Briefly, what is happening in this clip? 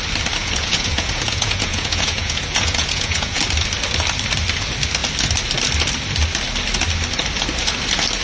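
Steady rainfall pattering on garden foliage and grass: a dense, even hiss of countless small drop ticks.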